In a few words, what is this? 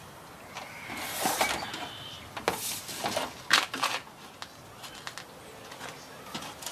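handling noise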